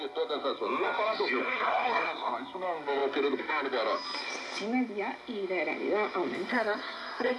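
Speech from a shortwave AM broadcast station playing through a communications receiver, with a light hiss of radio noise behind it. Near the end the receiver is retuned off 11780 kHz, and the speech carries on, with a faint rising tone and a brief click as the tuning changes.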